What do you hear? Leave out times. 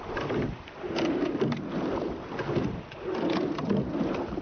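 Rowing eight under way at race pace.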